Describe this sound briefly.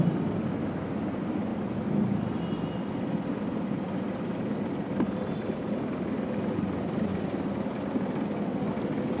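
Steady rush-hour road traffic on a busy city avenue.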